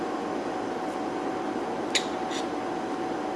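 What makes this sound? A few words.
metal parts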